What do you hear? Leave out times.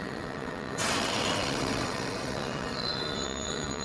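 London Underground 1973 Stock tube train standing at the platform.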